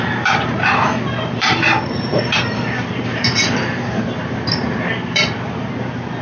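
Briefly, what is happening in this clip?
Tableware handled during a meal.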